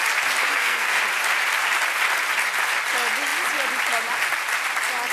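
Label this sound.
applause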